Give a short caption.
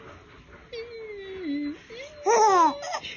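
A baby vocalising: a long, falling coo.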